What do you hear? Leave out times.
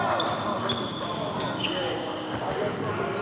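Basketball dribbling and bouncing on a hardwood gym floor, with sneakers squeaking in many short, high chirps and players' voices calling out, echoing in a large gym.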